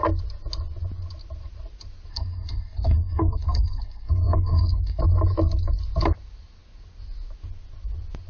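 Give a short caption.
Hand work in a car's engine bay: scraping, clicking and knocking of tools and parts.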